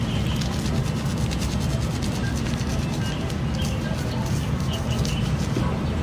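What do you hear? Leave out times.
Steady low outdoor rumble with faint, scattered bird chirps.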